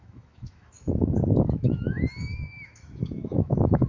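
A person laughing close to the microphone in two bursts, about a second in and again near the end. Between them a short high squeal rises and then holds in the background.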